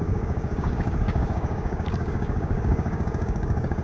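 Small boat engine running steadily, a low, evenly pulsing drone.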